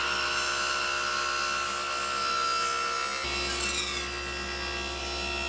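Table saw running with a steady whine while its blade cuts a bevel along a maple-and-walnut workpiece clamped in a sliding jig.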